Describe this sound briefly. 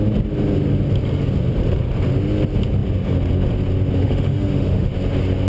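A racing powerboat's outboard engine running hard at speed.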